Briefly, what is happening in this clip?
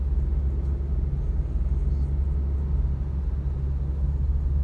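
Steady low rumble of a car's engine and tyres heard from inside the cabin while driving slowly in jammed traffic.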